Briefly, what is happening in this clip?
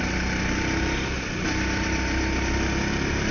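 Go-kart engine heard from the driver's seat, running hard through a lap: its pitch climbs along the straights and drops several times as the kart slows for corners.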